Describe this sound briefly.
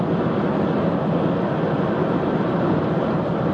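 Steady road and engine noise heard from inside a moving vehicle.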